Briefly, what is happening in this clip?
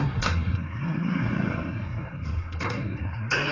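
A low engine hum with a few clicks.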